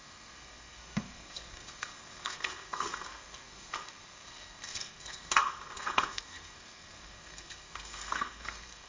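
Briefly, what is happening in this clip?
Metal parts of a JD-4 oil diffusion pump being handled: the jet stack clinking, knocking and scraping against the metal pump housing.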